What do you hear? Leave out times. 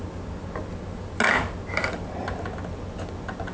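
A small plastic miniature shelving rack being set down in a model garage diorama.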